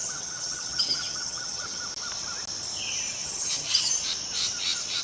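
Tropical forest ambience: a steady high insect buzz, with a rapid repeated note at about five a second that stops about halfway and returns near the end. Birds call in short notes through the second half, and the whole fades out at the end.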